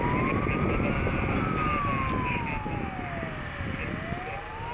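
Fire engine siren in a slow wail: its pitch climbs to a peak, falls slowly for a few seconds, and starts climbing again about four seconds in. A low rumble runs underneath.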